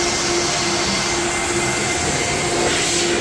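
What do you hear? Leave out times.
Air Shammee car-wash air dryer blowing through its corrugated hose: a steady motor hum over a loud rush of air.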